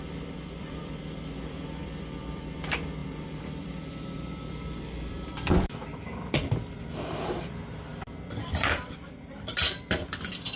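A refrigerator door shut with a loud thump about five and a half seconds in, followed by a few lighter knocks. Near the end, a metal knife and fork clatter against a wooden cutting board.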